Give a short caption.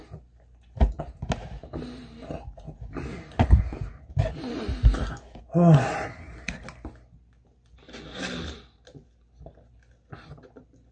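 A person eating fast food: chewing and mouth sounds, paper wrapper rustling, and a few short knocks on the table, in scattered bursts with pauses between.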